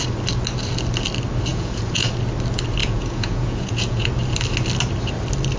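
Metal phone opening tool prying and scraping at shattered LCD glass on a phone's frame: an irregular run of small crisp clicks and crackles, the loudest just over one and a half seconds in, over a faint low steady hum.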